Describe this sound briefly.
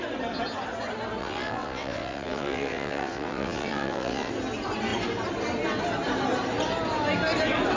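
Crowd chatter.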